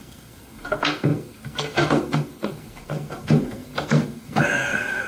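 One-handed bar clamps clicking and knocking as they are repositioned and tightened against wood, about seven sharp clicks spread over a few seconds. A steadier squeak of about a second follows near the end.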